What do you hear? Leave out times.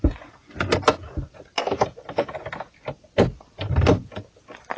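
Scattered knocks and clicks of gear being handled around a car's open hatch and its hitch cargo box.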